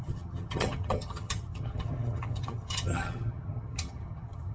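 Ratchet wrench clicking in short, uneven runs as the last bolt on a Turbo 400 transmission pan is backed out, over a steady low hum.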